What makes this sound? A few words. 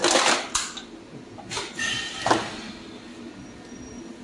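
plastic packaging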